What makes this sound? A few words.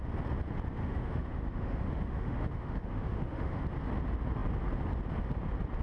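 car engine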